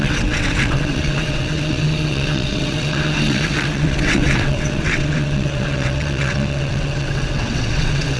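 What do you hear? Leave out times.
Komatsu 350 excavator's diesel engine running steadily under load, heard from inside the cab while the operator digs and moves dirt.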